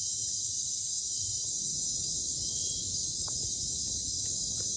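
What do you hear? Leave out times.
Chorus of crickets and other insects trilling steadily at a high pitch.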